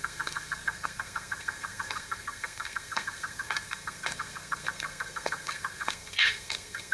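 A steady, even chirping of an insect in the soundtrack's summer ambience, about six or seven short chirps a second. It is broken by a few sharp clicks, the loudest about six seconds in.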